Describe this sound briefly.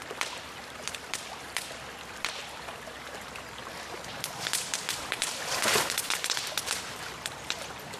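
Wood campfire of sticks and branches crackling.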